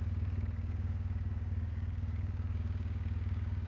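ATV engine idling steadily at a low, even pitch.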